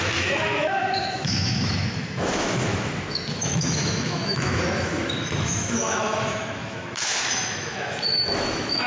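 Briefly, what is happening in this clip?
Game sound of indoor basketball: the ball bouncing on the hardwood floor and players' voices calling out, echoing around the gymnasium.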